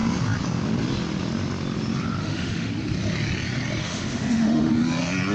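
Enduro dirt bike engines running, with one revving up and rising in pitch near the end.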